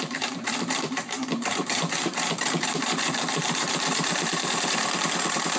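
Singer 66 straight lock-stitch sewing machine, driven by its electric motor, stitching steadily through five layers of denim with rolled seams: a fast, even clatter of needle strokes over a low motor hum.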